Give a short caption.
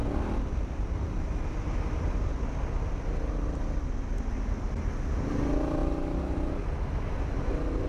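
Yamaha Ténéré 700's parallel-twin engine pulling the bike along a dirt track, its pitch rising and falling several times as the throttle is opened and closed through gear changes.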